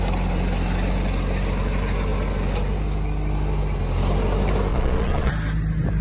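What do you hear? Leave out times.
Heavy diesel earthmoving machinery running steadily with a deep engine drone.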